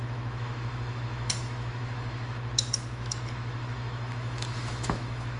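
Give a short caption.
Wrench clinking against the bolt and steel of a Harley-Davidson Shovelhead's kick-start lever as the new stainless kicker pedal is tightened on: about a dozen sharp metal clinks, scattered unevenly, over a steady low hum.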